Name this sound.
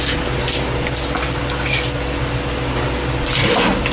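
room tone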